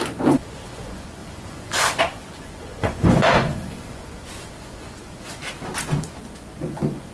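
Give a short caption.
Irregular knocks and clicks, about a dozen, from hand tools on the bonnet hinge bolts and the steel bonnet of a Mazda MX-5 being handled as it is unbolted and lifted off.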